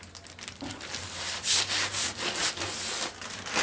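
Packaging crinkling and rustling as a parcel is unwrapped by hand, in a quick irregular run of rustles.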